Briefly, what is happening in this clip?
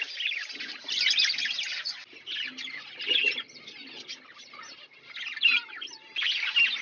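A flock of budgerigars chattering, many birds at once in a dense, high-pitched warble that hardly pauses.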